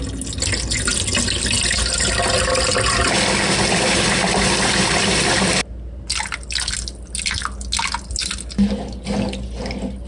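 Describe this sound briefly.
Tap water running and splashing into a stainless steel bowl of cut garlic scapes in the sink, with breaks and irregular splashes as the scapes are rinsed.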